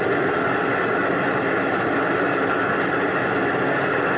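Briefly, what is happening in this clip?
Small benchtop metal lathe running steadily, its motor and gearing giving an even hum with faint steady tones, while a cut on a round bar is fed by hand.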